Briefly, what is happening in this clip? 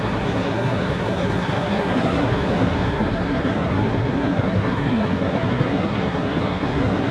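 Steady roar of heavy breaking surf, with wind buffeting the microphone.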